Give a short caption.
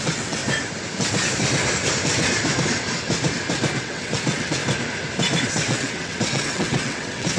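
Freight train of loaded open-top gondola wagons rolling past close by: continuous rumble of wheels on rail with rapid clickety-clack as the wheelsets cross the rail joints.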